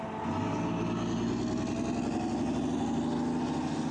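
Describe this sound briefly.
Fire engine responding with its siren.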